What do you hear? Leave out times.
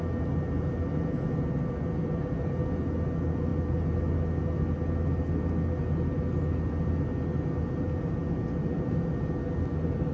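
Steady cabin drone of an Airbus A321 airliner, its IAE V2500 engines running at a constant setting, heavy in the low end with a faint high whine over it and no change in pitch or level.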